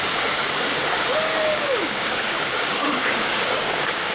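Steady rush of a small creek waterfall spilling into a rock pool. About one and a half seconds in comes one short falling voice sound.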